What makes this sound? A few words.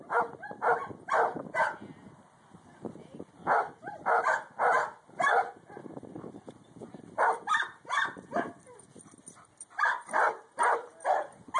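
dog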